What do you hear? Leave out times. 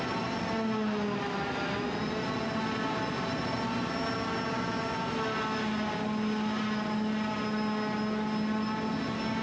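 An electric power tool's motor running steadily with a pitched whine.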